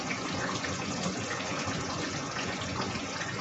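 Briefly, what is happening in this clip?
Chicken curry gravy simmering in an aluminium kadai, bubbling and popping steadily.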